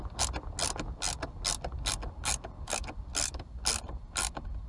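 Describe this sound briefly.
Ratcheting driver clicking as a self-tapping screw is worked into a steering-wheel frame.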